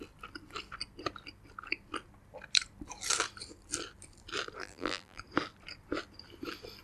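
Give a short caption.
Close-miked eating sounds: a person biting and chewing crunchy food.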